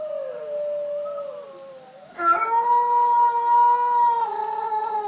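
Howling: short wavering howls, then a long, steady howl starting about two seconds in that dips slightly in pitch partway through and keeps going.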